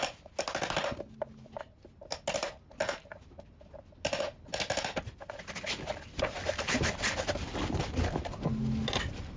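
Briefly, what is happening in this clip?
Claw hammer striking chunks of dried chaga mushroom on a wooden board, breaking them into fragments: irregular sharp knocks.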